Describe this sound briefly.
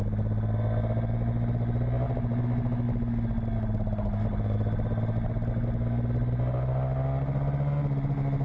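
Small racing engine heard onboard while lapping a kart circuit.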